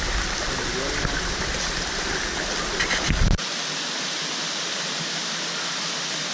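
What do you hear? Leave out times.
Forest stream running over rocks, a steady rush of water.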